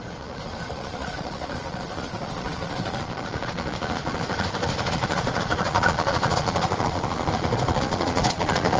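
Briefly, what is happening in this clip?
SR 'West Country'-class 4-6-2 No. 34007 Wadebridge passing under steam with a train of coaches.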